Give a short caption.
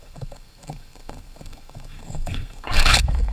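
Hexacopter's brushless motors and propellers whining steadily in flight, the pitch wavering with throttle.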